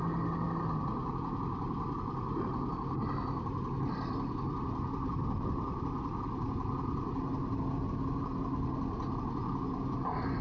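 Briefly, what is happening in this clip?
Heavy diesel engine idling steadily, with a few sharp knocks.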